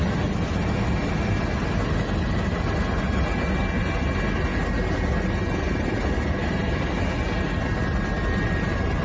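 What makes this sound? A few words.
aircraft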